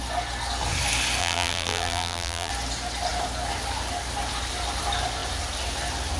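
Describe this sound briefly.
Hot oil sizzling and bubbling steadily around glutinous-rice-flour dough rings deep-frying in a pan.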